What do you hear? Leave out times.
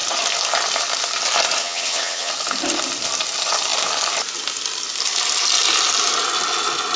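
Diced onion and tomato paste sizzling in hot oil in a pot while a wooden spoon stirs and scrapes them.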